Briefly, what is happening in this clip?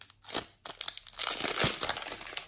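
White slime being squeezed from a plastic piping bag and stretched by hand, making bursts of sticky clicks and crackles.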